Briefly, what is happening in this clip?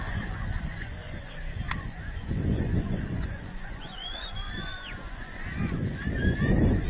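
Outdoor ambience: wind gusting on the microphone in rumbling stretches, with faint short calls scattered over it.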